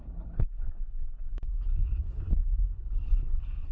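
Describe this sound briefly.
Mountain bike ridden fast over a dirt trail, heard from a rider-worn action camera: heavy wind rumble on the microphone over tyres rolling on dirt and the bike rattling.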